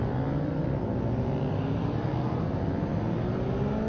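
Several motorcycle engines running together as a group rides along. Their overlapping pitches climb slowly as the bikes pick up speed in the second half.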